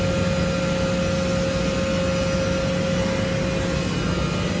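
Woodworking machinery running steadily: a constant whirring noise with a low hum and a steady higher tone that stops about four seconds in.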